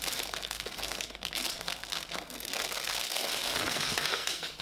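Shiny plastic candy wrapper being opened by hand, crinkling and crackling loudly, dying down near the end.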